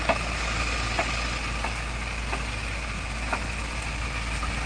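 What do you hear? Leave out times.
Backhoe loader's diesel engine working under load as its front bucket pushes through brush and scrapes the ground.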